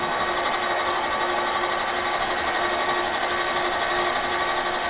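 Small metal lathe running steadily, its motor giving a constant even hum with a steady tone.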